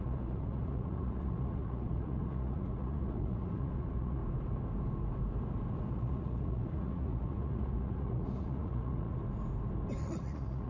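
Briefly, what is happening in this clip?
Steady road and engine noise of a car cruising at motorway speed, heard from inside the cabin: a constant low rumble of tyres and engine with no change in pitch.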